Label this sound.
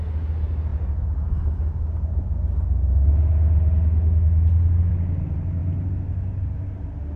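freight train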